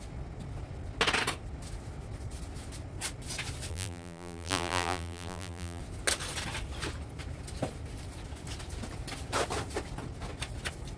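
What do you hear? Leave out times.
Tiler's hand tools scraping and tapping on tile and mortar: scattered faint scrapes and knocks over a steady low rumble.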